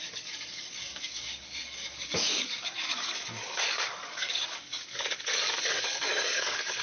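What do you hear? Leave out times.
Battery-powered toy trains running on plastic track: a steady high whir and rattle of the motors and wheels with scattered light clicks. Several sharp plastic clacks stand out.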